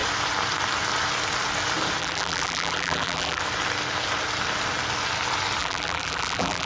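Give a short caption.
Onions, green chillies and tomatoes sizzling steadily in oil in a non-stick pan while a silicone spatula stirs them.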